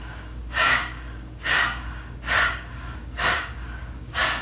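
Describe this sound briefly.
A woman's forceful, rhythmic breaths through the open mouth during a kundalini yoga breathing exercise.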